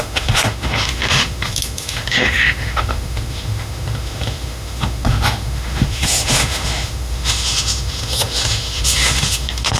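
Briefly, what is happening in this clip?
Paper craft materials handled on a desk for diary decorating: paper and sticker sheets rustling and being rubbed down, with irregular small taps and clicks in clusters.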